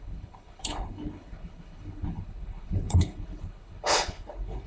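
A few computer mouse clicks, the loudest about three seconds in, followed about a second later by a short, breathy hiss.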